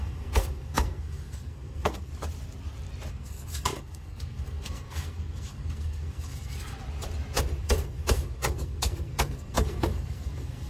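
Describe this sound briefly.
Heavy cleaver chopping through a bone-in roast duck onto a thick wooden chopping block: quick runs of sharp strikes.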